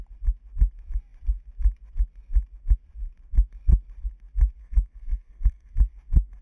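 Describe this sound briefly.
Running footfalls on a dirt trail, picked up through a body-worn GoPro.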